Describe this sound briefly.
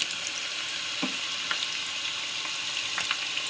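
Raw banana slices frying in hot olive oil.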